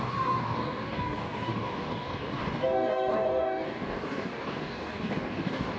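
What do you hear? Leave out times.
Passenger train hauled by NR-class diesel-electric locomotives drawing near, its engine and wheel noise growing steadily louder.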